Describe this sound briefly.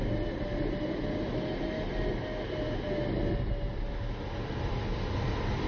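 Steady rushing airflow noise in the cockpit of an ASW 20B sailplane in flight, with no engine.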